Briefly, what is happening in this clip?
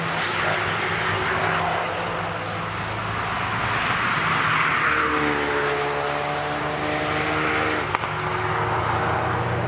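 Cars lapping a race track at speed, engines revving hard: the engine notes climb and fall several times as the cars accelerate through the bends and pass.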